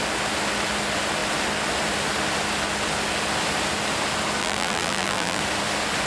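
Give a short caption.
Steady rushing of air past an aircraft in flight, a loud even hiss with a faint steady low hum underneath.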